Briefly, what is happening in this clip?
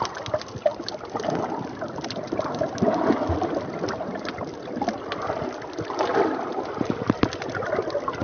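Underwater sound picked up by a camera held below the sea surface: muffled water gurgling and bubbling, with frequent small clicks and crackles throughout.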